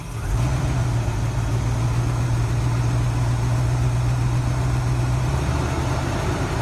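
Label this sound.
truck engine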